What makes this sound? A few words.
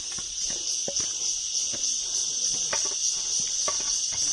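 insects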